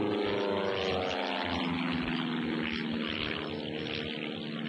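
Cap 21 aerobatic plane's piston engine and propeller droning as it flies past. Its pitch falls as it passes, and it eases off toward the end.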